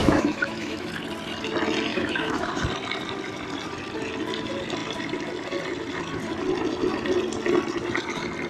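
A brief loud burst right at the start, then water running steadily from a tap and splashing into a container being filled.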